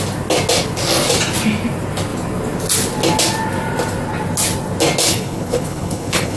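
Small scissors snipping strips of tape from a roll: three pairs of short, sharp clicks a couple of seconds apart, with the light crackle of tape being handled.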